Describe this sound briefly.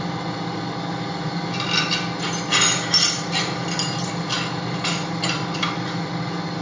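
Glassblower's bench torch running with a steady rushing noise while borosilicate glass is heated.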